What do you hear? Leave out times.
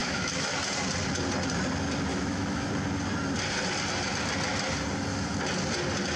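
Diesel engines of Komatsu crawler excavators running steadily together, a constant low engine hum.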